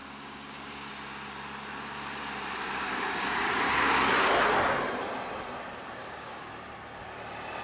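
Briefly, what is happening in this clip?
Road vehicles driving past.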